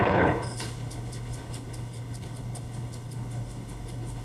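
Salt shaker being shaken over a dish of chicken and vegetables: a run of light, even ticks, several a second, after a brief clatter at the start.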